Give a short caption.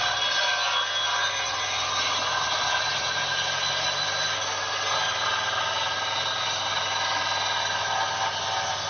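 Belt-driven table saw's circular blade ripping along a block of timber under a steady motor hum.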